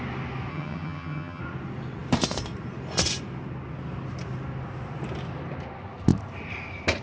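Scattered knocks, clicks and clunks from someone climbing into and moving about a truck cab, over a steady low hum. The sharp ones come about two and a half seconds in, about a second later, and again twice near the end, the one after six seconds a dull thump.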